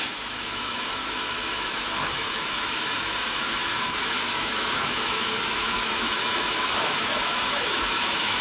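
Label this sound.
steam locomotive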